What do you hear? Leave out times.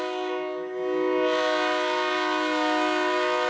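Diesel locomotive's multi-chime air horn sounding for a street grade crossing.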